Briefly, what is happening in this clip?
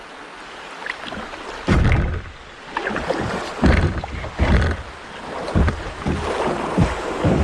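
Kayak running a shallow riffle: fast water rushing and splashing around the hull.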